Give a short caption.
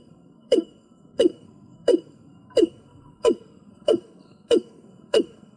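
Male watercock (Gallicrex cinerea) calling.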